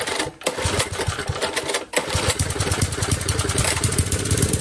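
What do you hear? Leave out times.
Old Tecumseh four-stroke single-cylinder engine pull-started on its recoil starter, catching in a few short bursts.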